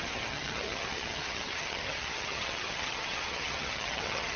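Heavy rain pouring down onto wet, puddled pavement: a steady, even hiss.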